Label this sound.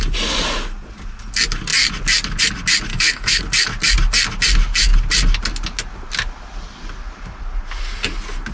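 ratchet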